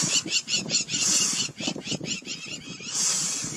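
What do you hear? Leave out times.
A dense, continuous chatter of rapid high-pitched animal calls.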